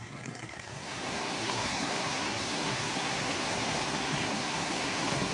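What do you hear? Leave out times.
Flash-flood torrent of muddy water rushing past a footbridge.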